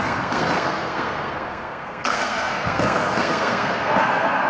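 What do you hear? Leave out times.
Ball hockey play on a gymnasium floor: a run of knocks and clacks from sticks striking the ball and the floor.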